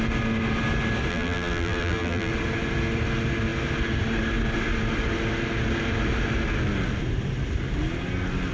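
Jet ski engine running at a steady cruising note, with wind and water rushing past. About three quarters of the way through, the engine note drops and wavers as the ski banks into a turn, then a short burst of water spray hisses near the end.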